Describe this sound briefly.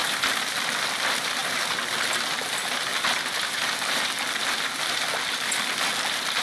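Hailstorm.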